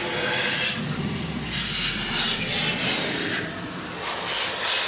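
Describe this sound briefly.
Compressed air from a shop air hose hissing along the edge of a closed Cessna 177 Cardinal cabin door, blown there to test the newly glued door seals for leaks.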